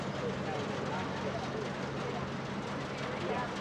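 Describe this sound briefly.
Large cruise ship moving slowly into a canal lock: a steady low hum from her engines over the rush of churned water, with faint voices in the background.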